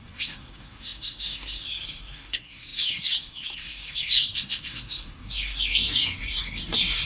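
Small birds chirping busily, many short high calls that rise and fall, with a few sharp clicks of a knife working chicken meat on a wooden chopping board.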